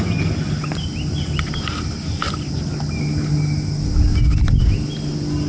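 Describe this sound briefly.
Outdoor marsh ambience: small birds and insects chirping over a low hum that comes and goes.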